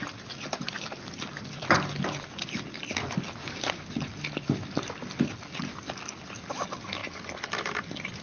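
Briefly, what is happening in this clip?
Young Virginia opossums chewing and smacking wetly as they eat from a food dish: a steady run of irregular short clicks and smacks.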